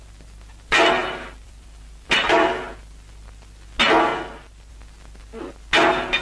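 Repeated sharp metallic clangs, four loud strikes about every one and a half seconds, each ringing out briefly before fading, over a steady low hum.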